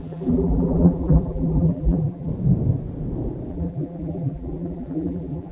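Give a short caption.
Close thunder overhead.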